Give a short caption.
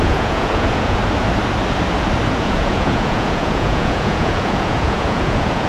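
Waterfall: a steady, unbroken rush of falling water.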